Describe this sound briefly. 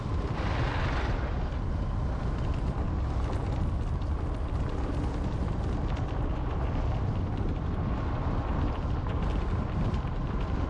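Wind buffeting a motorcycle rider's microphone at road speed, a loud steady low rumble, with the motorcycle's engine humming faintly under it.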